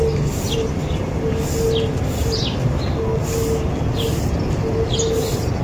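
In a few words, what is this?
broom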